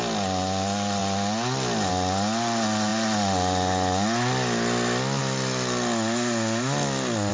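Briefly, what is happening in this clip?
Gasoline chainsaw cutting through a thick oak log, running under load. Its engine pitch keeps rising and falling as the chain bites into the wood.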